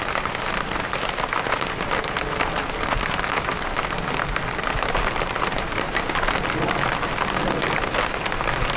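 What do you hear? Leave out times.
Light rain falling on an umbrella overhead: a steady, dense patter of many small drop hits.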